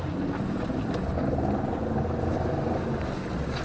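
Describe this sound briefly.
Jeep Grand Cherokee's engine revving hard under load, pushing through a mud hole.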